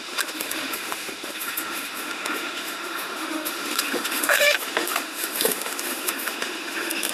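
Scattered small clicks and rattles of a hand working at the plastic wiring connector and cable on a car's alternator, with the loudest cluster of clicks around the middle, over a faint steady background noise.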